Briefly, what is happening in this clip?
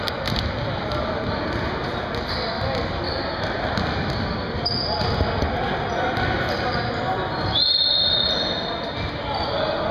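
Basketball bouncing on a hardwood gym floor among the voices of players and bench, with short knocks throughout and a few brief high-pitched squeaks.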